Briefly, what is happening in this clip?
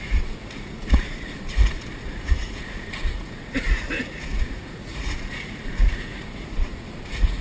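Footsteps walking at a steady pace through dry leaf litter and brush.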